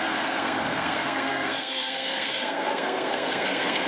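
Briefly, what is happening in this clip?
Forestry harvester working: a steady engine and hydraulic whine, broken several times by short loud rasps as the harvester head's chain saw cuts through the logs.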